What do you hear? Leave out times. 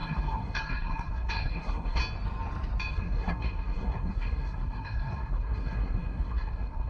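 East Broad Top narrow-gauge steam train rolling slowly past.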